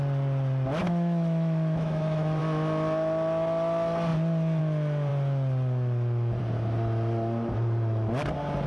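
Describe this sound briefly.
Porsche 718 Cayman GT4 RS's naturally aspirated 4.0-litre flat-six under hard driving, heard from outside the car: the engine note climbs and falls with the revs, broken by about ten quick gear changes, some stepping the pitch down and some up.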